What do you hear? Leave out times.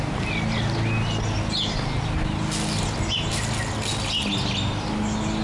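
Birds chirping, short high calls scattered throughout, over a steady low hum.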